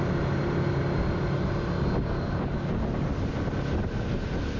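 Small fishing boat under way at speed: its engine running steadily, with wind and water noise rushing past.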